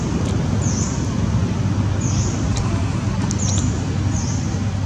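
Short high-pitched animal chirps repeating about once a second, over a steady low rumble.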